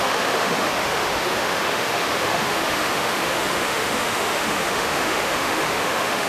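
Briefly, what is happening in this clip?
Steady rush of flowing and falling water from a mountain river and waterfall.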